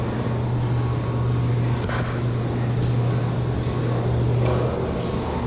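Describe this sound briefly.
A steady low machine hum inside a wind turbine tower, with scattered metallic knocks and clinks from climbing the ladder.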